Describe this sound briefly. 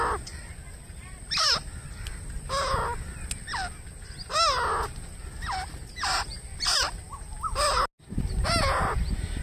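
Grey francolin calling.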